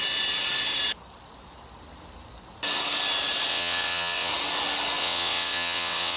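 Machine polisher running with a coarse 40–50 grit polishing pad, grinding the surface of a cured concrete countertop flat: a steady motor whine over a grinding hiss. It drops out abruptly about half a second in and comes back just as suddenly under two seconds later.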